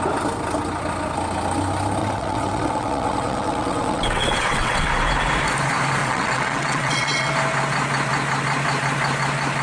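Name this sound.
truck engine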